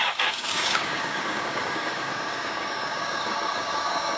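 1999 Dodge Caravan engine cranking on the starter, catching about half a second in and settling into a steady, quiet idle with a faint high whine. This is its first start after a maintenance refresh: new plugs, wires, belt, alternator and water pump.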